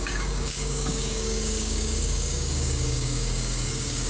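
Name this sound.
air compressor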